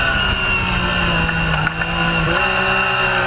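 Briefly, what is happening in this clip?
Yamaha YXZ1000R side-by-side's three-cylinder engine running hard on the dunes, its revs rising and dipping several times as the throttle is worked.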